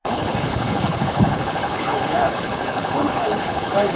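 Outdoor background hiss with faint, indistinct distant voices and a brief low bump about one and a half seconds in.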